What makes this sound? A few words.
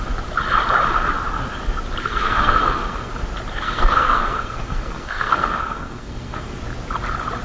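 paddle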